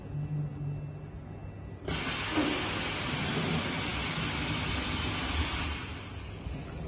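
Mattress packing machine running with a low hum, then a loud steady hiss that starts suddenly about one and a half seconds in, holds for nearly four seconds and fades away.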